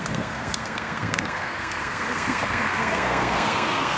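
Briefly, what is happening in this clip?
Road traffic passing close by.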